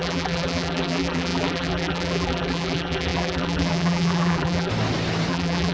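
Motorcycle riding at road speed, heard from onboard: a steady rush of wind and road noise over a low engine hum. The engine hum grows stronger about three and a half seconds in, as the bike comes through a curve.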